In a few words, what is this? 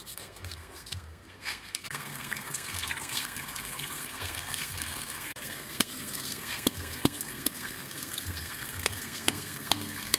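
water tap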